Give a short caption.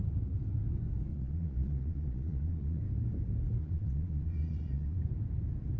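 Cabin noise of a Boeing 787 taxiing: a steady, loud low rumble from the engines and the rolling airframe.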